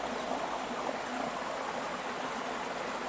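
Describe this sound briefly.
Steady rush of flowing water, even and unbroken.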